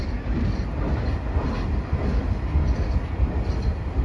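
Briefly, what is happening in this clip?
Chichibu Railway electric commuter train pulling slowly into a station, with a steady low rumble of wheels and running gear on the rails.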